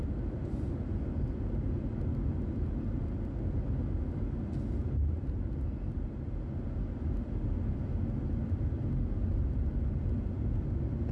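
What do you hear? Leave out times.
Road noise inside a moving car's cabin: a steady low rumble of engine and tyres.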